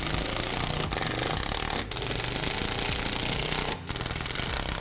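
Ridgid cordless impact driver hammering as it drives screws through the tabs into a plastic panel. It is a fast, continuous rattle with three very short breaks, about a half, one and a half and three and a half seconds in.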